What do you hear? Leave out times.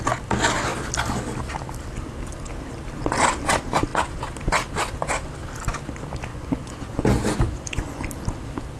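White plastic spoon scraping and scooping the last food from a disposable bowl, with chewing and mouth sounds in between, in irregular short scrapes and clicks.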